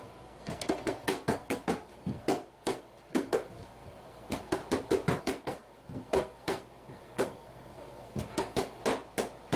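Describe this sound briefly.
Boxing gloves smacking focus mitts in rapid combinations, several sharp slaps to a run.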